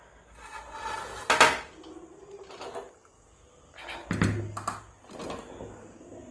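Steel slotted ladle and spatula scraping and clinking against an aluminium pressure cooker as cooked rice is scooped and turned, with a few sharp metal knocks, the loudest about one and a half seconds in and another cluster near the middle to end.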